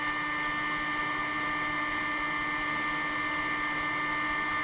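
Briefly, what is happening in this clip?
Heat gun running steadily, a constant motor whine and hum over the hiss of its airflow, blowing hot air onto a circuit board to melt the lead-tin solder holding its components.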